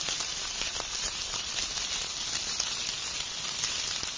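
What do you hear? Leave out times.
Masala-coated fish steaks shallow-frying in hot oil in a cast-iron pan.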